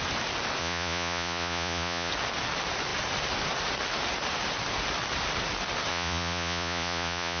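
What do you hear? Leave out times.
Heavy rain pouring steadily onto broad banana leaves and palm fronds.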